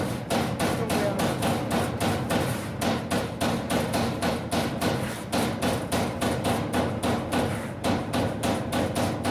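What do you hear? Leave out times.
CNC turret punch press punching holes in sheet metal.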